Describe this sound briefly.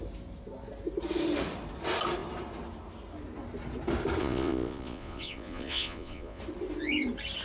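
Domestic pigeons cooing and flapping their wings, with small cage birds chirping in short repeated trills.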